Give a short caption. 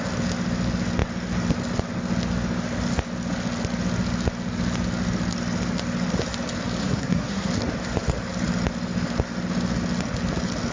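Shielded metal arc (stick) welding on steel pipe: a continuous crackling sizzle of the arc, over the steady hum of an engine-driven welding machine running throughout.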